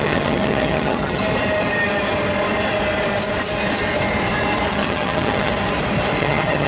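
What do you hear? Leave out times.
Loaded double-stack intermodal well cars rolling past on steel rails, a steady loud rumble and clatter of wheels. Several high steady wheel-squeal tones ring over it.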